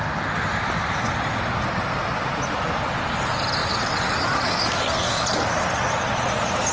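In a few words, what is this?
engine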